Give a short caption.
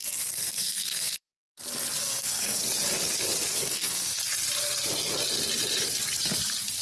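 Garden hose spraying water onto plants and leaves to wash off volcanic ash.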